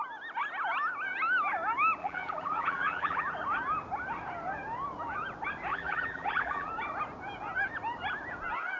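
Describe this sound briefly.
A pack of coyotes yipping and howling together: many overlapping, wavering calls.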